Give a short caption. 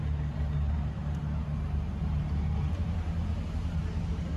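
Car engine and road noise heard from inside the cabin while driving: a steady low rumble.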